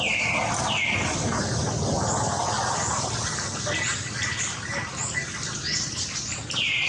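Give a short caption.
Birds chirping: several short chirps that fall in pitch, spread out, with fainter high chirps and a few light clicks between them.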